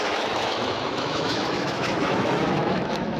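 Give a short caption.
Jet engines of a formation of Suryakiran aerobatic team aircraft passing overhead.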